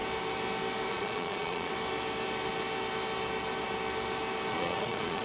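Ace LT-20 CNC lathe running, a steady machine hum carrying several steady tones, with a faint high whine coming in near the end.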